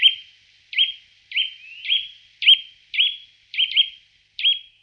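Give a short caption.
Eurasian nuthatch singing in several bouts with short breaks.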